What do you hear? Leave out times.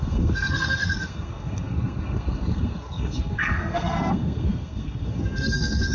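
Goat kids bleating again and again: a dozen or so high calls of differing pitch, some with a quavering tremble.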